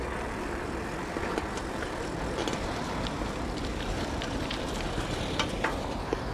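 Bicycle being ridden: a steady rumble of tyres and wind, with scattered light clicks and rattles.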